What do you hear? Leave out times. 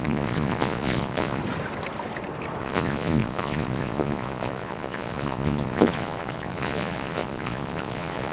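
Choppy lake water lapping and slapping against a small boat's hull in irregular splashes, with wind buffeting the microphone.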